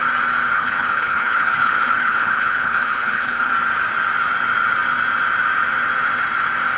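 HO scale SDS Models NR class locomotive running on the layout track, with a steady whine and an even hiss that do not change.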